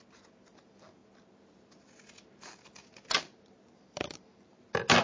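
Pokémon trading cards and booster-pack wrappers being handled close to the microphone: faint light ticks, then several short, sharp crinkling rustles in the second half.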